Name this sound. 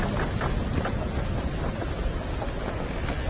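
thunderstorm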